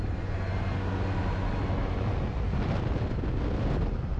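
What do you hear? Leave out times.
Helicopter in flight heard from its open doorway: a steady engine and rotor drone with a few low tones, under heavy wind buffeting the microphone.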